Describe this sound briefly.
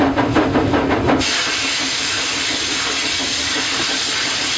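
Small industrial steam tank locomotive working along the line: a steady hiss of steam with a run of rhythmic exhaust beats and rail noise.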